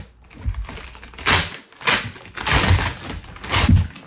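Clear plastic shopping bag crinkling and rustling in about four loud bursts as a boxed product is worked out of it, with a few soft knocks of the box.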